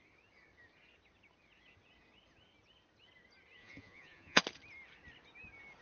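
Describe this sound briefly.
Songbirds singing.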